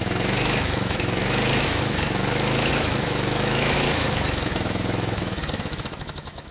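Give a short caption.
Lowered Murray riding lawn mower's engine idling at low speed with an uneven, hit-and-miss beat.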